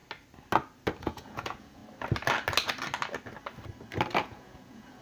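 Irregular clicks and taps of a fidget spinner being handled in the fingers and flicked to spin, a cluster around the middle and a last few near four seconds in, then dying away.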